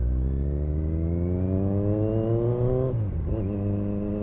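Kawasaki Z900's inline-four engine accelerating under throttle, its pitch rising steadily for about three seconds. It then dips sharply on an upshift and settles to a steady, lower pitch.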